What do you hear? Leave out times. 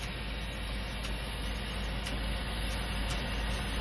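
Steam hissing steadily from around the front cylinder of standing steam locomotive No. 425, over a steady low rumble.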